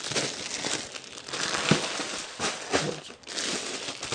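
Plastic suit packets crinkling as they are handled, an irregular crackling rustle with a louder crackle about two seconds in.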